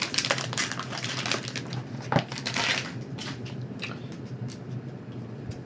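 Silver foil wrapper of a 2015 Panini Playbook trading-card pack crinkling in the hands for about three seconds, then fainter scattered ticks and rustles as the cards are handled on the table.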